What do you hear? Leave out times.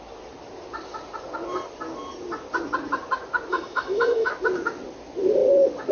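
Chickens clucking, a long run of short, quick notes, with a couple of faint clicks.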